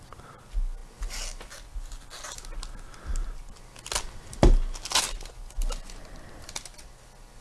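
A sealed trading-card pack's wrapper being torn open by hand: a run of ripping and crinkling noises, the sharpest rip a little past halfway.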